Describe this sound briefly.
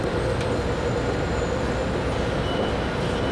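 Steady machinery din on a soap factory floor: a constant hum with a few faint clicks.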